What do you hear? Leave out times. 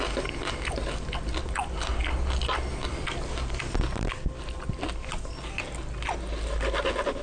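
Close-miked chewing and crunching of food eaten by hand: fried eggplant and rice with chilli sambal.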